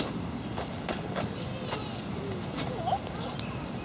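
A few sharp taps, the loudest about a second in, over steady low background noise: an inflatable plastic beach ball bouncing and rolling on concrete pavement.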